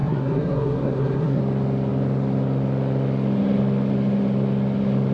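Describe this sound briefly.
Light aircraft's piston engine and propeller at full takeoff power, a steady drone heard inside the cabin through the takeoff roll and lift-off.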